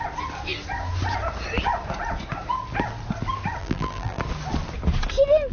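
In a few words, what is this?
dog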